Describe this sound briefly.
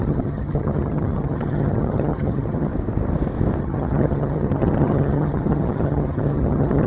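Steady wind noise buffeting the microphone of a Mobius action camera on a moving bicycle, with the shake of the ride along the road.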